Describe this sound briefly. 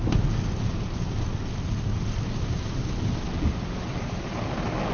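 Water jets of an automatic truck wash spraying over the truck, heard from inside the cab as a steady rushing hiss over a low rumble.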